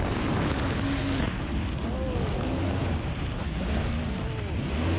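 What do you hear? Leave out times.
Engine of a Ferrari-styled water car running steadily at speed, with water rushing and spraying past the hull.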